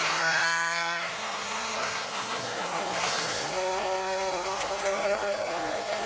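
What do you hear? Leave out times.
Spec Miata (Mazda MX-5) four-cylinder race engine heard from inside the cockpit, pulling hard on track. Its pitch climbs slowly and drops back at gear changes a few times.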